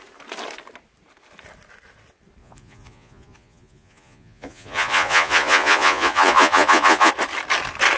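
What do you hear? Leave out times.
Dry gravel and sand scraping and rattling inside the metal box of a hand-held Golden Retriever drywasher as it is shaken hard in quick, even strokes to work the material over its riffles.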